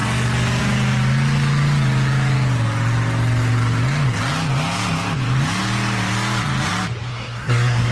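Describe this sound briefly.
Monster truck engine running hard and revving up and down as the truck drives over a row of crushed cars.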